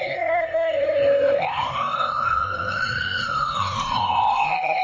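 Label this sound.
siren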